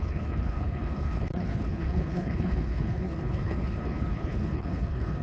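Airliner cabin noise in flight: a loud, steady low rumble with a thin, steady whine above it.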